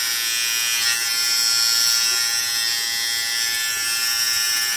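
Philips BT3221/15 cordless beard trimmer buzzing steadily as its blades, with no comb fitted, are run over chin and neck stubble.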